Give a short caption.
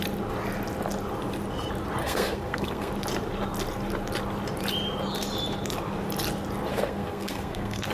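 Close-miked chewing of rice and fish, with many small wet mouth clicks and occasional crunches. A steady low hum runs underneath.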